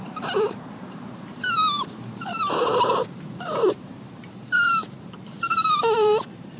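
Miniature pinscher whining and crying: about seven short, high-pitched whines in a row, most sliding down in pitch, a couple drawn out with a wavering end.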